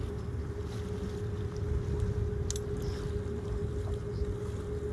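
Tour boat's engine running steadily, a constant hum over a low rumble, with wind on the microphone.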